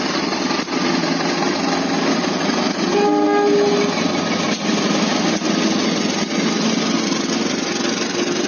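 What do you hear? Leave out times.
Diesel locomotive hauling a passenger train past at speed.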